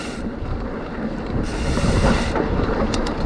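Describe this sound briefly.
Mountain bike riding a dirt trail: wind rushing over the microphone, with tyre noise and the bike rattling over the ground.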